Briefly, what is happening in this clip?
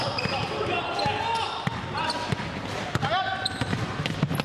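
Sound of a basketball game in a large gymnasium: players' voices calling out, with a ball bouncing on the hardwood floor, all echoing in the hall.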